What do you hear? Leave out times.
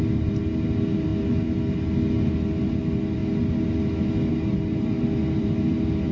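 Airplane engines running: a loud, steady drone with several held tones that neither rise nor fall.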